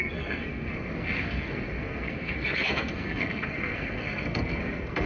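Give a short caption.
Steady ambient rumble and hiss of a large baggage claim hall, with three short sharp knocks.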